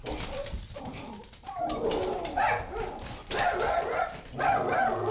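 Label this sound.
dog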